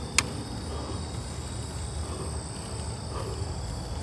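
Night chorus of crickets and other insects: several steady high-pitched trills holding on without a break. A single sharp click sounds about half a second in.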